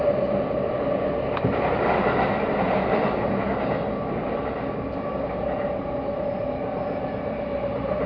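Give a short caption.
Tokyu Meguro Line electric commuter train heard from inside the car while running: a steady rumble of wheels on rail with a constant mid-pitched hum.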